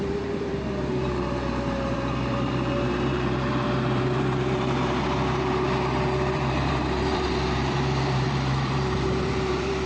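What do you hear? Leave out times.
Volvo DD90B double-drum asphalt roller's diesel engine running steadily with a low hum as the roller drives over fresh asphalt.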